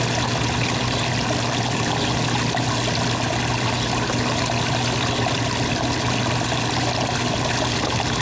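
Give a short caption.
Running water trickling steadily, with a faint steady low hum underneath.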